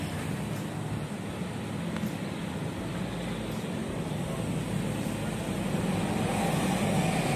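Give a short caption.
Busy street traffic.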